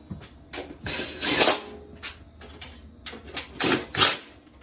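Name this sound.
cordless drill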